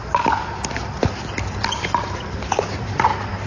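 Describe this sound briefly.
Pickleball paddles hitting a hollow plastic ball in a rally.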